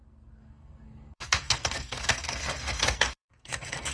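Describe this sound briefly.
Kitchen cooking sounds in short segments that cut off abruptly. There are quick runs of sharp taps and clicks of utensils.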